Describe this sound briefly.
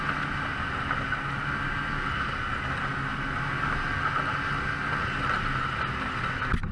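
A steady engine drone.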